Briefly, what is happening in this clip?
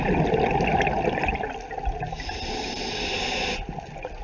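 Scuba diver breathing through a regulator underwater: a short hiss on each inhale.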